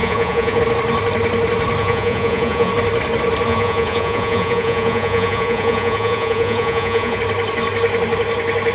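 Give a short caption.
Small milling machine running steadily with a constant whine.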